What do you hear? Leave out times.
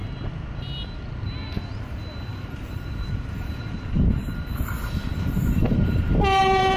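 Passenger express train behind an electric locomotive.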